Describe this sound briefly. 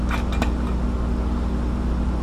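Whiskey poured from a glass bottle into a small glass, the pour's pitch rising slightly as the glass fills.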